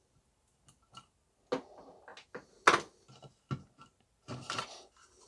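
Scattered small clicks and scuffs of plastic and metal as electrical connectors are pried out of a Dyson V7 vacuum's plastic motor head housing by hand. The sharpest click comes about three seconds in.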